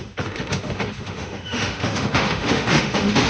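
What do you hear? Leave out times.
Brown paper shopping bag crackling and scraping as a cat runs with the bag's handle caught around its neck, dragging it along the carpet, with many sharp knocks among the rustling.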